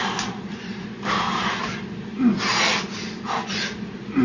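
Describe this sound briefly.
A man breathing hard while doing burpees.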